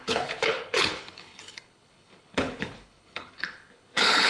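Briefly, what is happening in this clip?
Eggshells and a steel mixer-grinder jar clinking and knocking as the shells are dropped in and the jar is handled.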